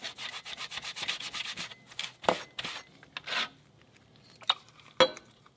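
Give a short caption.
Foam sponge wet with cleaner-degreaser scrubbed rapidly back and forth along a steel rifle part, degreasing the metal before bluing.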